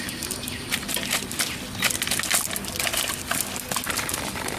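Quick irregular slaps, flaps and rustles as live fish are worked free of a wet cast net among leaves, busiest around the middle.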